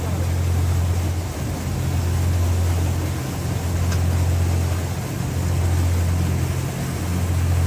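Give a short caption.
Car ferry Harukaze under way.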